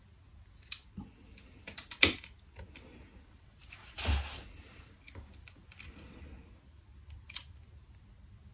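Scattered small clicks and taps of a lithium-polymer battery and plastic and metal parts being handled and pressed into a Nest thermostat's display housing, the sharpest click about 2 s in and a brief scrape about 4 s in.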